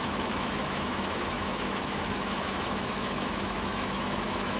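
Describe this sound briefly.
Plastic strip-making machinery running steadily, its motors and rollers drawing extruded plastic strip through a water cooling trough. It gives a loud, even mechanical noise with a constant whine.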